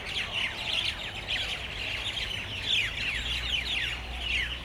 太湖, Jinhu Township - Birds singing
Birds singing, Traffic Sound
Zoom H2n MS +XY
福建省, Mainland - Taiwan Border